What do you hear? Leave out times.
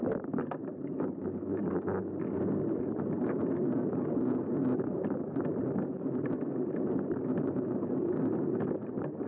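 Bicycle riding along a sidewalk, heard from a camera on its frame: a steady rumble of tyres and air, with frequent small rattles and knocks as the bike goes over bumps and joints.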